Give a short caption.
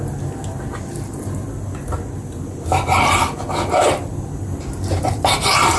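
Kitchen knife slicing raw chicken breast into strips on a wooden cutting board.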